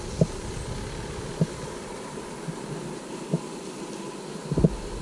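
Off-road SUV's engine running as a low rumble, its lowest part dropping away about one and a half seconds in. Four dull thumps come through it, the last one the loudest.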